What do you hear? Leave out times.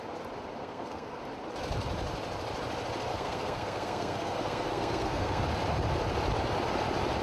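Diesel locomotive hauling a train of coaches past at close range.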